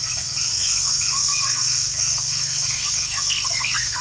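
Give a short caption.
Outdoor forest ambience.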